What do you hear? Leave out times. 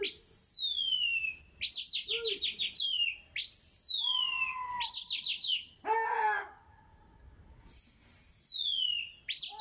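A pigeon flyer's loud trilled whistling, repeated about a dozen times, calling to a flock of pigeons circling overhead. Each phrase is a fast warbling trill that ends in a falling glide; some are a single long falling whistle.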